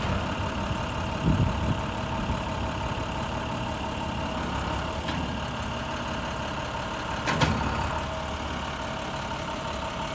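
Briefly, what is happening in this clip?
Grapple truck's engine running steadily with a steady whine while the hydraulic knuckle boom and grapple are folded down and stowed.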